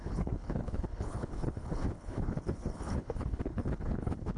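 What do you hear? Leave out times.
Car driving at low speed, road and engine noise heard from inside the cabin, with wind buffeting the microphone at the side window.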